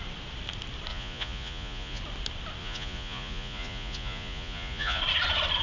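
A wild turkey tom gobbling once, a rapid rattling call starting about four and a half seconds in and lasting just over a second: the male's spring breeding call.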